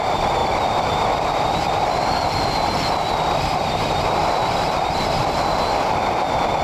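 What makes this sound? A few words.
motorcycle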